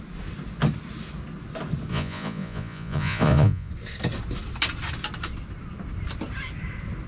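Scattered light knocks and clicks on a small boat, with one louder thump about three and a half seconds in.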